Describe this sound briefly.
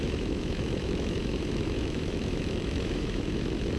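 Small high-wing airplane's engine and propeller running steadily in flight, mixed with heavy wind rush over the outside-mounted camera.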